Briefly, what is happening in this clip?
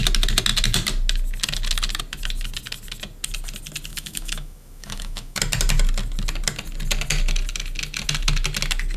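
Typing on a Womier K66 acrylic-cased mechanical keyboard with linear Gateron Red switches: a fast, uneven stream of key clacks with a few short lulls.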